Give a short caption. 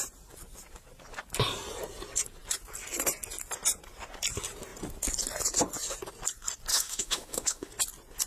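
Close-miked chewing and gnawing on a spicy cured duck leg, with irregular small crunches and clicks as the meat is torn from the bone.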